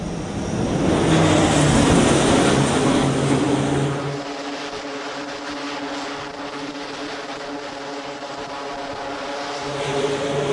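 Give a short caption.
Carrier aircraft noise on a flight deck, cut together from several short clips.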